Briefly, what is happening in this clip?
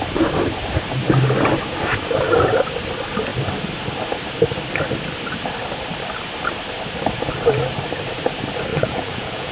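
Underwater sound picked up by the camera housing.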